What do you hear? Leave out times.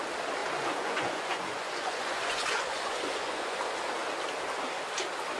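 Steady rush of churning sea water and waves, with a few brief louder splashes through it.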